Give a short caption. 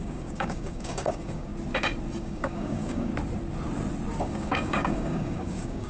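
A long thin wooden rolling pin rolling and knocking against a wooden tabletop as a sheet of dough is wound onto it and unrolled, giving scattered sharp clicks and taps.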